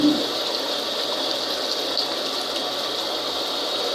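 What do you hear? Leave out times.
Chicken karahi gravy bubbling and simmering steadily in an aluminium pot.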